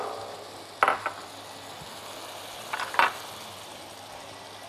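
Silicone spatula knocking and scraping against a glass mixing bowl as cream is scraped into it: a ringing tap at the start, then two short scrapes about one second and three seconds in.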